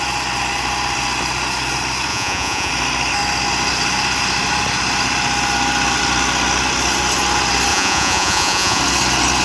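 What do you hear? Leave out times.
Massey Ferguson 375 tractor's four-cylinder diesel engine working under load while pulling an 11-tine cultivator, with a steady whine.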